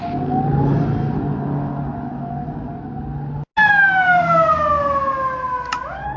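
Wailing emergency sirens on passing fire-brigade response vehicles over engine noise. About halfway through, after an abrupt cut, a louder siren slides down in pitch for about two seconds, then rises again and holds.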